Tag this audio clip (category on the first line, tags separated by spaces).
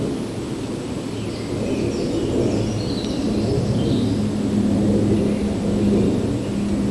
Soundscapes > Nature
weather-data phenological-recording